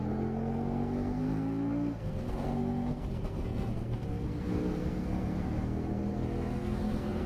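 KTM 1290 Super Duke R's V-twin engine accelerating on the road, heard from the rider's seat, its pitch climbing, then dropping at a gear change about two seconds in and climbing again from about four seconds in, over a steady rush of wind.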